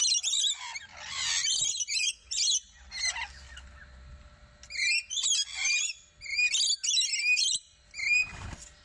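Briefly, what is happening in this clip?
A flock of rainbow lorikeets calling noisily: many short, high-pitched calls overlap, broken by a few brief pauses.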